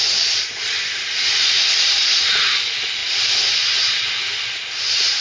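Breath being blown by mouth into the valve of an Intex airmat: a steady airy rush of air, easing briefly about half a second in and again around four and a half seconds in.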